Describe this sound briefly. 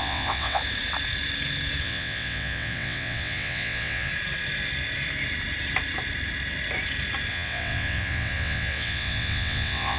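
Radio-controlled scale Cat excavator working its boom and bucket: a steady motor whine over a wavering low hum, with a few short clicks.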